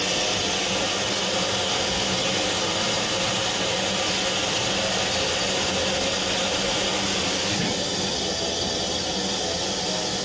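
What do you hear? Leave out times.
A steam locomotive standing at the platform gives off a steady hiss of escaping steam.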